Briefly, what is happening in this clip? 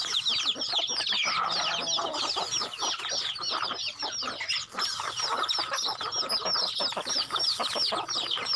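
A flock of chicks peeping in a constant high chorus of short falling cheeps, with hens clucking as they feed at a grain trough.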